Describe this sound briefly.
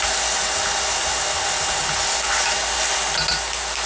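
Minced meat and onion sizzling steadily in a nonstick frying pan while a wooden spoon stirs and scrapes through it, with scattered light knocks of the spoon against the pan.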